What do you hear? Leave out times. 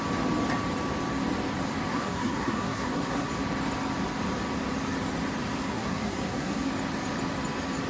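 Auto-tie horizontal hydraulic baler running: the steady hum of its motor and hydraulic pump, with a faint whining tone that comes and goes.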